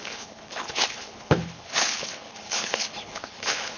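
Footsteps on dry leaf litter and twigs on a forest floor, at a steady walking pace.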